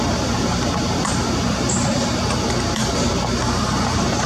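A few sharp, short clicks over a steady background noise: one faint about a second in, the loudest about three seconds in, and another near the end.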